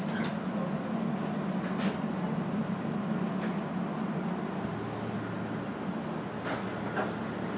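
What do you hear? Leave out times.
Kobe Electric Railway 1100 series train standing at a platform, its equipment giving a steady low hum.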